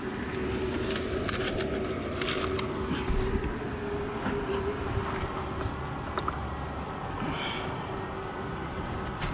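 A mass of giant honeybees (ong khoái) buzzing in a steady drone around their exposed comb, with wind rumbling on the microphone and scattered small clicks and knocks.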